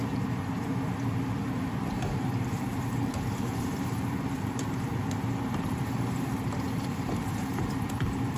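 A spatula stirring sliced onions in oil in a nonstick frying pan, tapping lightly against the pan a few times, over a steady low hum.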